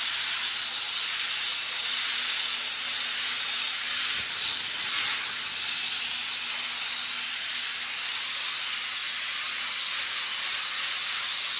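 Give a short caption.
Applied Aquablaster wet abrasive blaster spraying a jet of water and grit against a steel tank hull to strip the paint, a steady loud hiss. A faint low hum sits underneath.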